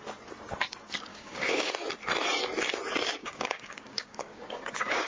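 Close-up eating sounds: biting and sucking at crab shell and legs, with many small sharp cracking clicks and a longer stretch of sucking from about one to three seconds in.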